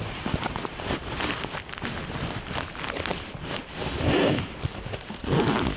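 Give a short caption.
A backpack being handled and packed by hand: its fabric rustles in several swells, with scattered sharp clicks from its straps and fittings.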